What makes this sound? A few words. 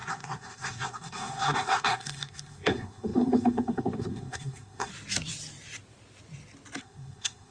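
glue bottle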